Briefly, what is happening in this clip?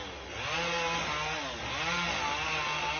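Chainsaw cutting a palm tree, its engine revving up and down over and over as it bites and eases off.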